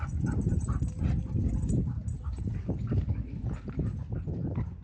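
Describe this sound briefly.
A German Shorthaired Pointer and a black Labrador play-wrestling, with short, irregular dog vocalizations through the bout, over a steady low rumble.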